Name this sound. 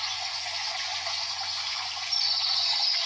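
water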